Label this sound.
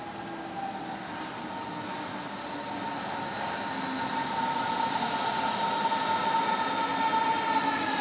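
subway train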